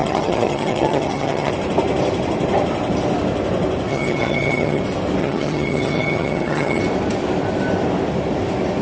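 Steady mechanical rumble inside a metro station, from the moving escalator and train machinery, with a few short high-pitched tones about halfway through.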